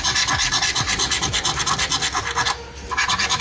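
A coin scratching the coating off a lottery scratch-off ticket in rapid back-and-forth strokes, with a short pause about two and a half seconds in.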